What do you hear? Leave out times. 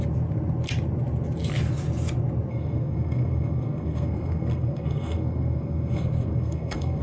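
Album packaging and paper pages handled by hand: short, scattered bouts of rustling and scraping.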